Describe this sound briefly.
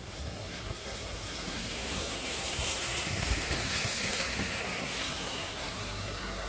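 Car tyres hissing on wet asphalt as a vehicle drives past.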